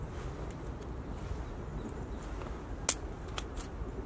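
A small kindling fire of wood shavings and thin split sticks crackling, with three sharp pops near the end, the first the loudest.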